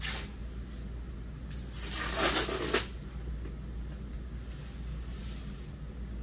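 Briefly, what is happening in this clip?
A large loose canvas being handled.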